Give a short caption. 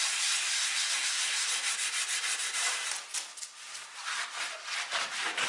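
Abrasive scouring pad, wet with spirit, scrubbing grime off a dark-stained wooden chair frame.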